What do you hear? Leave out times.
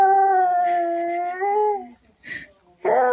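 A dog complaining in long, drawn-out howling whines: two long calls.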